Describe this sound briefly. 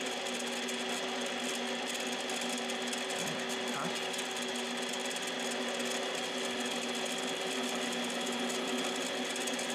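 Harbor Freight 7x10 mini lathe running steadily with a constant whine, its chuck spinning an aluminium Husqvarna 272 chainsaw piston.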